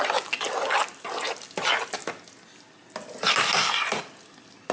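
A spoon stirring a thick, wet dressing mixture in a baking pan: irregular squelching strokes with the spoon scraping and clicking against the pan, a short pause in the middle, and a sharp click near the end.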